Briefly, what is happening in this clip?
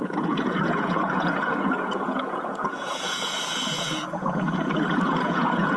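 Scuba breathing heard underwater.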